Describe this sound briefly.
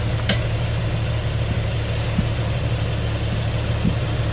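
Jeep Wrangler's engine idling steadily, with a few faint knocks of rocks being shoved into place under the front tire.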